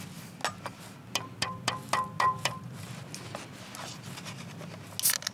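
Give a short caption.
An aluminium can of pilsner being handled and opened.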